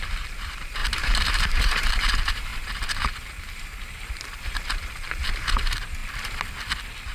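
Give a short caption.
Mountain bike riding fast down a dirt forest singletrack: tyre noise over dirt and leaves, with frequent sharp clicks and rattles from the bike over bumps, over a low wind rumble on the on-board camera's microphone.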